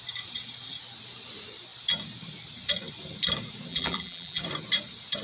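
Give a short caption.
A thin stick poking and scraping through powdered aluminium oxide and fused lumps on a glass microwave turntable, breaking up the melt to find the ruby pieces.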